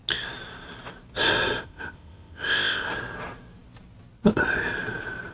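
A man breathing close to the microphone: four breaths, the last and longest a drawn-out exhale of about two seconds that starts sharply and fades.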